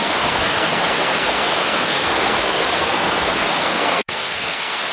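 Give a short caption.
Water rushing and splashing over rocks in a rainforest stream and small waterfall.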